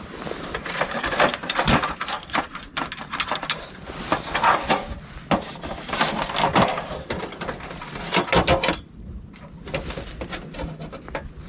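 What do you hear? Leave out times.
Metal clinks, taps and clatter of a folding metal wood stove being unfolded and assembled by hand, its panels and legs knocking and clicking into place.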